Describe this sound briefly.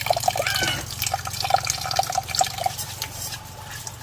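Water running and splashing, with drips and small clatters of handling, as at a tap or basin.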